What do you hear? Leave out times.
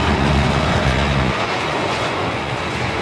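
Container freight train of flat wagons loaded with shipping containers rolling past, its wheels clattering on the rails, growing steadily louder.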